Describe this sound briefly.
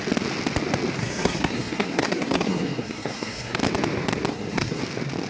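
Fireworks going off: many sharp bangs and crackles in quick succession, with no break.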